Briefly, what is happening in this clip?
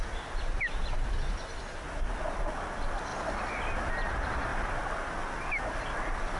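Wind buffeting an outdoor nest-camera microphone in gusts.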